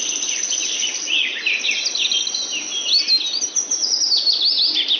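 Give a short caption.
Birds singing.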